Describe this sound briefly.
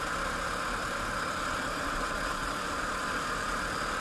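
Go-kart engine running steadily as the kart is driven around the track, heard on board with little change in pitch.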